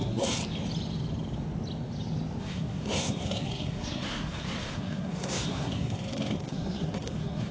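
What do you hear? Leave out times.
Long-haired tabby cat purring steadily as it is stroked.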